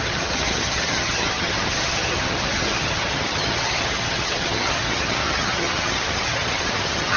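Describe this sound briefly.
Steady rushing of a mountain valley stream, an even wash of water noise.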